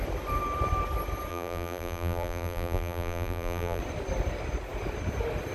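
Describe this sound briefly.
Passenger coaches rolling past on the rails, a steady rumble and clatter of wheels on track.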